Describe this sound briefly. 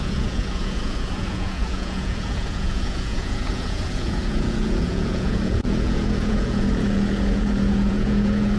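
Steady street traffic noise.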